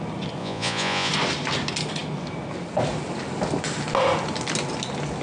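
Kitchen handling noise from a foil-lined metal baking sheet: a soft rustle, a few light clicks and knocks, and one sharp knock about four seconds in.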